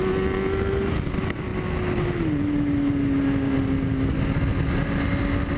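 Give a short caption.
Sport motorcycle engine heard onboard at track speed, with wind rush throughout.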